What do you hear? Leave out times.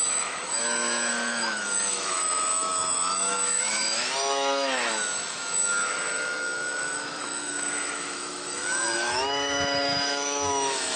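Grayson Hobby GH2217-09 brushless electric motor and 10x5 propeller of a foam-board RC plane whining in flight, its pitch sweeping up and down and its loudness swelling several times as the plane manoeuvres. A steady high-pitched tone runs under it.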